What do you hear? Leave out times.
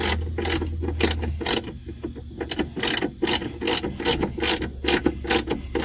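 Ratcheting socket wrench with a 13 mm short socket clicking as it tightens a battery terminal bolt.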